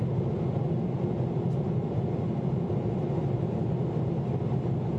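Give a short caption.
Steady, loud cabin noise of a Boeing 777-300ER airliner on approach, heard from a window seat beside the wing: the even roar of airflow and the GE90 turbofan engines running.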